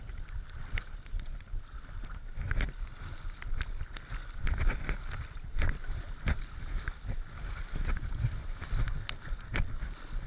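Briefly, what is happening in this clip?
Water splashing and sloshing around a person's legs as they wade through a shallow river, surging with each step, with irregular sharp knocks throughout.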